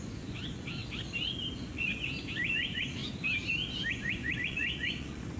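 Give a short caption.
Lanyu paradise flycatcher singing.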